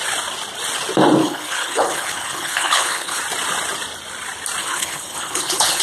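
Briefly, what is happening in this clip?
Homemade aftershave splash trickling as it is poured into a small plastic bottle.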